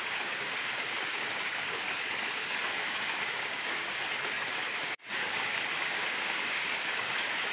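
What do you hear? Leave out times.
Heavy rain falling steadily.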